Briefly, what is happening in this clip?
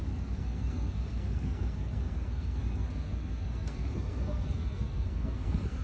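Steady low rumble of a boat's engine running, even in level throughout, with water and wind noise over it.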